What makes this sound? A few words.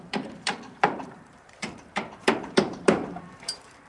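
hammer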